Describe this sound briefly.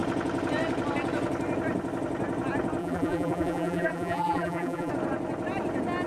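Motorboat engine running steadily.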